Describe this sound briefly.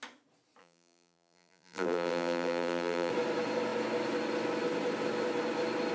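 A few faint handling clicks.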